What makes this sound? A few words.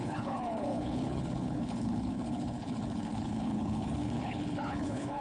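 race car engine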